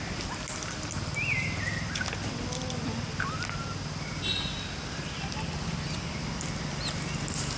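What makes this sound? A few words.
outdoor ambience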